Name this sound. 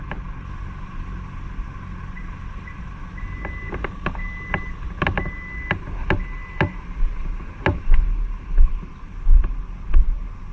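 footsteps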